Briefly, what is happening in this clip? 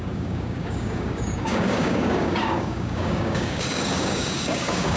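Sawmill log-handling machinery running: log conveyors and a stepped log feeder clattering and rumbling steadily.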